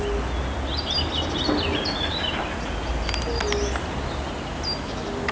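European fire-bellied toads calling: short, soft, level hooting notes, one every second or two. Small birds chirp and twitter higher up, with two sharp clicks just past the middle and a low rumble underneath.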